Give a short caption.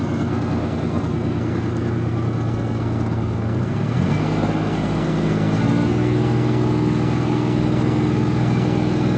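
Small fishing boat's engine running steadily under way.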